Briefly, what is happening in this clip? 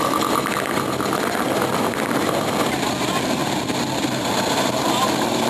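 Several classic motorcycle engines running as riders pull away one after another, with people talking among them.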